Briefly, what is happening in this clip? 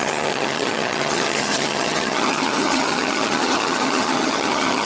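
Steady jet aircraft engine noise from the C-17 Globemaster III transports on the flight line: a dense, even rumble with a few faint steady tones. Its character shifts slightly at a few points.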